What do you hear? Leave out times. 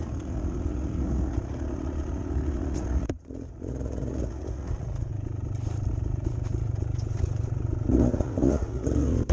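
Beta Xtrainer two-stroke dirt bike engine running under a rider on a trail, revving up and down with repeated throttle blips and easing off.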